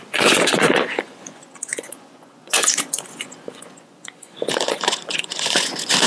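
Plastic of a Scrubba wash bag crinkling and rustling as it is handled, in three bursts, the last the longest.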